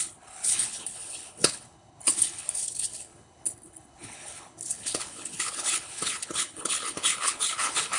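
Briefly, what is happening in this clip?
A metal fork scraping and clinking against a dish while stirring pasta: a steady run of scrapes and taps, with a few short pauses.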